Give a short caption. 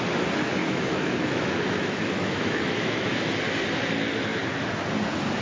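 Steady road-traffic noise of a busy city street, cars and motorbikes running together in one constant hum.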